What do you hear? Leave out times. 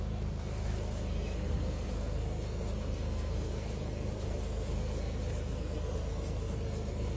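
Motorboat engine running steadily under way, a constant low drone, with the steady hiss of the churning wake over it.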